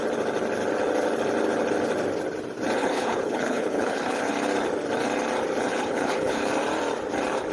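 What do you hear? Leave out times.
Enjomor V8 scale model engine running loudly, its pitch rising and falling in short rev blips.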